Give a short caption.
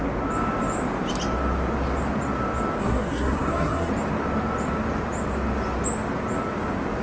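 Steady low outdoor rumble and hiss.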